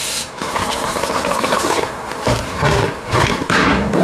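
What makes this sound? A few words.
cooking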